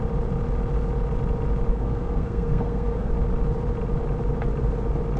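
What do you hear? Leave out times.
Laptop cooling fan humming steadily, a sign of its worn bearings.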